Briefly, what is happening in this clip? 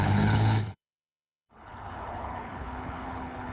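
A police siren falls steadily in pitch.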